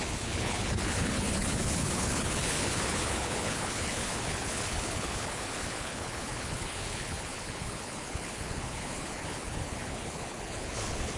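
Sea surf breaking and washing over a rocky boulder shore: a steady rushing noise that swells about two seconds in.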